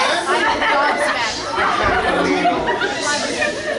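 Several people talking at once: indistinct overlapping chatter.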